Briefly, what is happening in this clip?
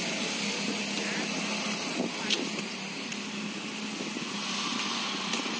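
Street ambience with road traffic: a steady wash of traffic noise with a constant low hum.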